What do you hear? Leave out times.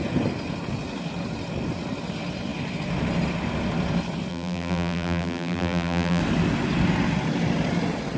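Tractor engine running steadily, driving the hydraulics that tip a Metal Fach T711 tipper trailer's body sideways.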